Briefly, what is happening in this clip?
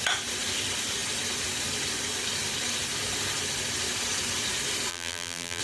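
Steady sizzling hiss of food frying in a pan on the stove. Scattered sharp clicks and knocks of plates and utensils being handled on the counter break through it.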